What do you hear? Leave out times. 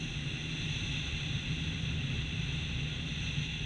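Steady wind noise rushing over a camera worn by a skydiver under an open parachute canopy, with a constant low hum and a high whistle that hold the same pitch throughout.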